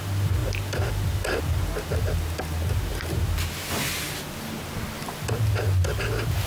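Domestic rabbit licking a person's hand clean of nectarine juice: scattered small, sharp tongue-and-mouth clicks at irregular intervals, over a low rumble.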